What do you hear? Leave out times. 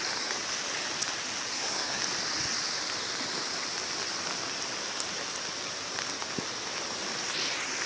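Steady rush of heavy rain and muddy floodwater flowing over the ground, with scattered faint ticks of drops.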